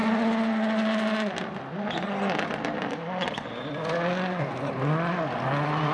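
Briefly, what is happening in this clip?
Toyota Yaris WRC's 1.6-litre turbocharged four-cylinder engine at full throttle on gravel. The engine note holds steady.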